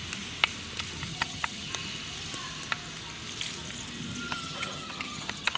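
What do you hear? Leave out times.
Fenugreek seeds frying in hot oil in a clay pot: a steady sizzle with frequent small, sharp pops.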